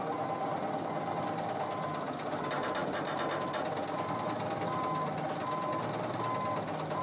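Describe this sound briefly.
Caterpillar 950 wheel loader's reversing alarm beeping steadily in a regular on-off rhythm over its diesel engine running.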